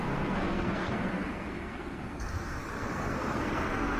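Outdoor ambience with vehicle noise, growing louder toward the end as a vehicle approaches. A sharp click about a second in.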